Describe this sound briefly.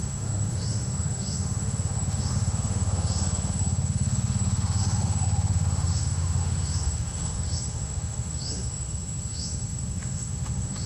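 Steady high-pitched insect drone.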